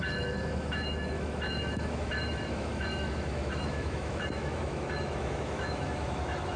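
Amtrak ALC-42 Charger diesel locomotive rolling slowly past with its engine running, under heavy rain. A bell rings about one and a half times a second, fading toward the end. Two sharp clicks stand out, one about one and a half seconds in and one near the middle.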